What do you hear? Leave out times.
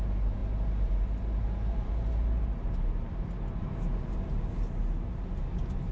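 Car driving along a mountain road: a steady low rumble of engine and tyres, with a few faint light clicks.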